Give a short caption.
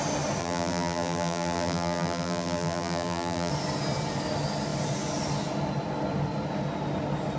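240 V vacuum homogenizer mixer running.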